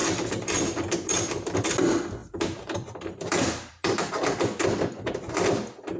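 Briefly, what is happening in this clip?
Hand ratchet with a 10 mm socket clicking quickly and evenly as it is worked back and forth, snugging a plastic grille's retaining nut.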